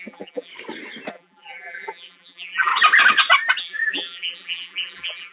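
A flock of all-black chickens clucking, with a loud burst of squawking about two and a half seconds in followed by a quick run of five short high calls.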